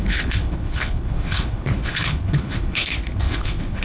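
Fingers scratching and rubbing over the textured touch-and-feel patch on a children's board book page, a run of short, irregular, scratchy strokes.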